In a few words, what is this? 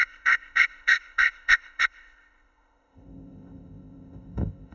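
turkey call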